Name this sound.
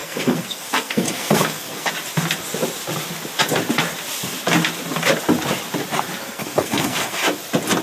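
footsteps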